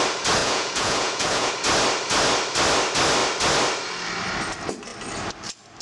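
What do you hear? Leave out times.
Glock 21 pistol firing .45 ACP Hornady Critical Duty 220-grain +P rounds in an indoor range.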